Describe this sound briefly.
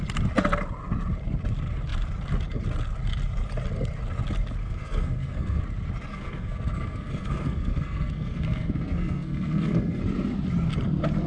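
Wind rumble on the microphone of a handlebar-mounted camera while cycling, with tyre noise and sharp clicks and rattles from the bicycle over bumps in the path.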